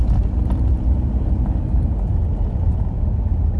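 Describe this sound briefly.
Steady low rumble of a moving car, road and engine noise heard from inside the cabin.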